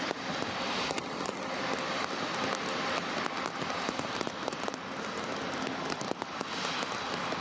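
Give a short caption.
Heavy rain pattering, a dense run of raindrop clicks, with the whine of an Airbus A350-1000's Rolls-Royce Trent XWB engines at taxi power.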